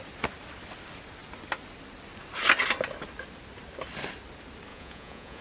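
Hands handling food-prep gear, a cutting board, a knife and food: a few small clicks and knocks, a short rustle about two and a half seconds in and a smaller one a second and a half later.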